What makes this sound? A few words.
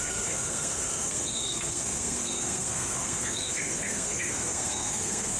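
songbird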